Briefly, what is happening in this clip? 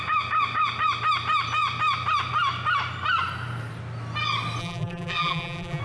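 A seagull's long call.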